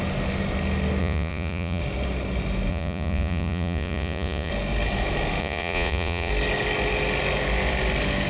Rue Branville, Caen, France - On the Roof
Workers on a roof in a little street. Recorded from 2nd floor with H4…
20 September, 16:10